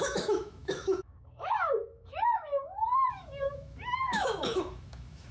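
A boy coughing in harsh fits, once near the start, again a second in, and again near the end, with a long wavering moan between the fits. It is an acted sick cough.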